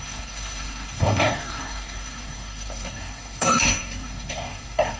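Pandan kuih cara batter sizzling softly as it cooks in a hot metal mould, setting and forming a skin. Two brief knocks of a utensil or pan break in, the louder one about two-thirds of the way through.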